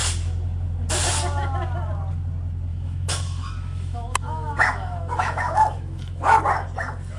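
1980s Chevy pickup's engine running with a steady low rumble as the lowered truck pulls away. A loud hiss lasts nearly a second at the start and a shorter one follows about a second in.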